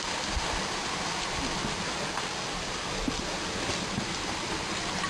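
Steady rush of running water, with a few faint scattered clicks and snaps.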